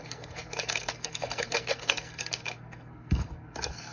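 Folded paper slips rattling and clicking against the sides of a glass container as it is shaken, a fast run of light clicks lasting nearly three seconds. A dull thump follows, then a softer one just before the end.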